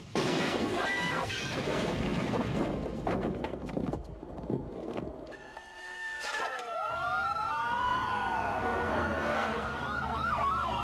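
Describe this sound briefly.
A dense jumble of crashes and impacts.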